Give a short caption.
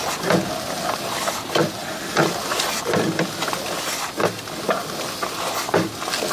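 Sewer inspection camera and its push cable being pulled back through the line.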